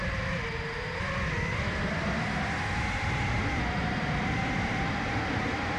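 Electric motors and propellers of the camera-carrying chase aircraft whining, the pitch dipping about half a second in and then rising and holding as the throttle changes, over steady wind rush on the microphone.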